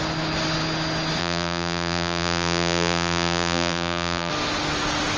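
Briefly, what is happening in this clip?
Electric motor and propeller of a Skywalker X5 flying wing in flight, heard from its onboard camera: a steady motor whine over a rush of air.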